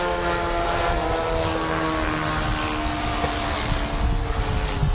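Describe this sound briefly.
Art-Tech Shark 450 II radio-controlled electric helicopter in flight: its motor and rotor whine slides up and down in pitch as it manoeuvres and passes. Underneath is a steady low rumble.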